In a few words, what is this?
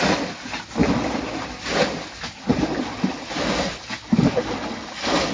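water splashing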